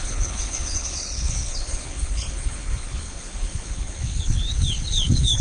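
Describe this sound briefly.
Wild chestnut-bellied seed finch (curió) singing.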